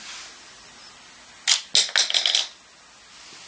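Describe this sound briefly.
Clicks and knocks of a 3D-printed PLA toy crossbow being handled and loaded with a pencil bolt: a few light clicks.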